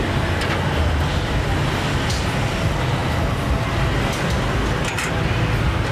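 Steady street noise, mostly a low traffic rumble, with a few short clicks and clatters scattered through it.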